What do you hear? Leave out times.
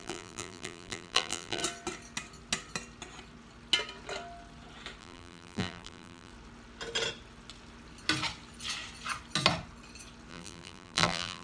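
Slotted metal spoon scraping and clinking against a stainless steel saucepan as lo mein noodles, vegetables and broccoli are stirred, in irregular strokes with short pauses. Food sizzles faintly in the hot pan underneath.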